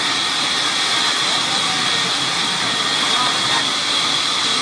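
Sawmill saw running steadily and cutting a rain tree plank that is fed along its table, a continuous high-pitched hiss.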